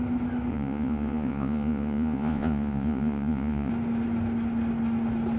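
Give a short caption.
Schindler Ag Be 4/6 articulated tram running on its rails, heard from on board.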